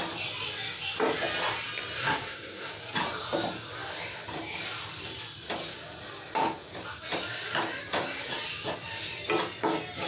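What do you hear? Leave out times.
A spatula stirring and scraping shredded chicken around a non-stick kadai, with irregular taps against the pan over a faint sizzle of frying masala.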